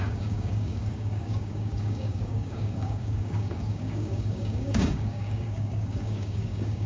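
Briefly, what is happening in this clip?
Tap water running steadily into a sink, over a constant low hum.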